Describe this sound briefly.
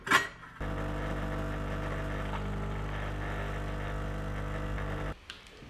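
Clinks and knocks of crockery.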